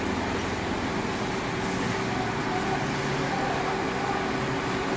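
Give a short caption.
Steady machine hum in the room, with a faint steady tone running through it.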